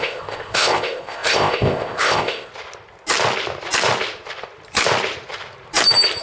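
Handgun shots fired one at a time, about eight in all, spaced roughly half a second to a second apart, each trailing off in a short echo. A brief high ring comes right after the last shot.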